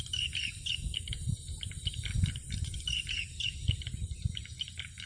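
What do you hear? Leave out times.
Swiftlet calls broadcast from a swiftlet house.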